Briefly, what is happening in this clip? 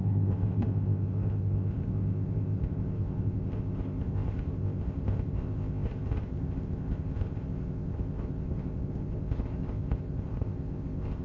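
Airliner turbofan engines running at takeoff power: a loud, steady low rumble with a few steady held tones over it.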